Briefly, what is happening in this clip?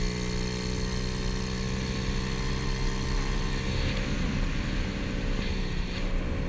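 125cc single-cylinder four-stroke pit bike engine swapped into a 1981 Honda ATC70 mini trike, running steadily at cruising speed with wind rushing over the microphone.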